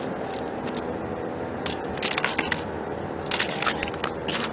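Sharp clicks and scrapes on ice, in a cluster about two seconds in and another near the end, over a steady background.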